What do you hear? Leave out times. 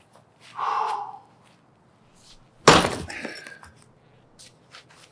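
Sledgehammer strikes on concrete sidewalk slabs, breaking them.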